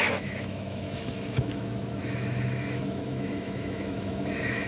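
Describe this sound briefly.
A ring spanner clinking and knocking on a rusted, seized front brake caliper bolt: a scattering of sharp metal knocks over a steady low hum.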